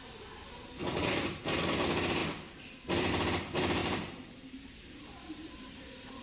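Impact wrench hammering in four short bursts, in two close pairs, about one to four seconds in: fasteners being run down and tightened on the front wheel hub assembly during reassembly.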